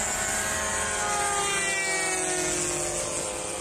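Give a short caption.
Engines of several radio-controlled warbird model airplanes droning in the air.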